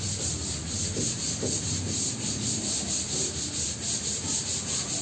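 Blackboard duster rubbing chalk writing off a blackboard in repeated strokes.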